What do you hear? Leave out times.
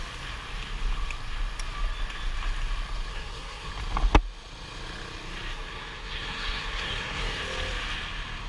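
Motorcycle riding through traffic: steady engine and road noise with wind on the microphone.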